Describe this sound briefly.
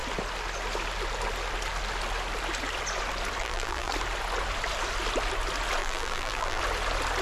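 Shallow, stony mountain brook babbling steadily over rocks.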